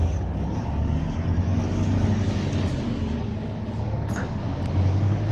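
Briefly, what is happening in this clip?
Interior running noise of a double-decker bus on the move, heard from the upper deck.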